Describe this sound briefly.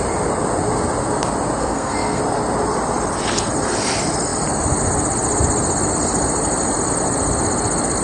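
Insects trilling steadily, a continuous high-pitched buzz over faint outdoor background noise.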